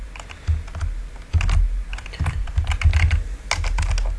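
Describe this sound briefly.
Typing on a computer keyboard. A few scattered clicks come first.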